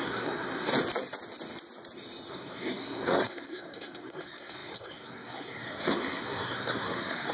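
Mouse squeaking as a tegu lizard goes after it: two quick runs of six or seven short, high chirping squeaks, about a second in and again about three seconds in, with brief scuffles in the bark-chip bedding.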